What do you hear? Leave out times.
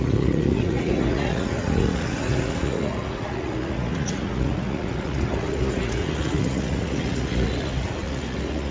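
City street traffic: motorbike and car engines running and passing close by, a low rumble that swells and fades as vehicles move.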